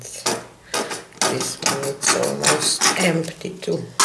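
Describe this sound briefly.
Plastic squeeze bottle of acrylic paint sputtering as it is squeezed over a canvas.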